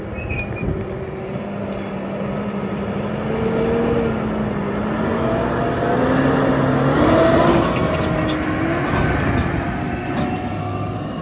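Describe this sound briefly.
A New Holland T7 tractor pulling an empty flatbed bale trailer drives past.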